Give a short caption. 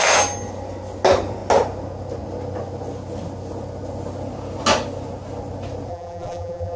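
A few sharp clinks of a metal fork against a ceramic bowl.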